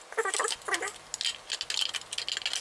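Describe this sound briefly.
Hard black plastic parts of a Henry Micro vacuum cleaner's base clicking, knocking and scraping as they are handled and fitted together, in an irregular scatter of sharp clicks and short rattles.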